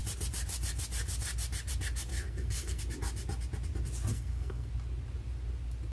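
Fingers rubbing a sticker down onto a sticker board in quick, even strokes, about eight a second. The rubbing is faint and stops about four seconds in.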